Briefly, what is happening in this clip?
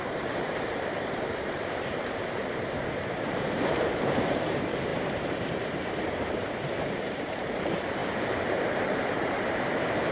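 Sea surf breaking and washing over shoreline rocks, a steady rush that swells louder several times as bigger waves come in.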